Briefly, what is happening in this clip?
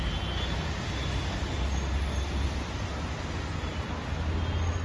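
Steady outdoor city ambience of distant road traffic, with low rumbles of wind buffeting the microphone now and then.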